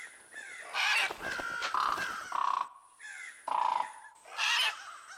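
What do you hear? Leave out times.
Crows cawing: a few separate caws.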